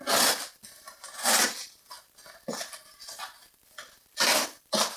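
Cardboard shipping box being opened by hand: several short rustles and scrapes of cardboard and packing material.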